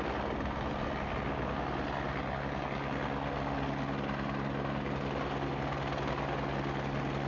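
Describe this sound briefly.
Light single-engine helicopter hovering and manoeuvring low overhead with a load slung on a long line beneath it. The rotor and engine run at a steady, loud level, with a fast rotor beat under a steady engine hum.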